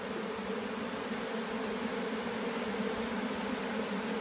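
A mass of honey bees, a freshly hived swarm that the beekeepers take for Italians, buzzing in one steady, even drone with no breaks.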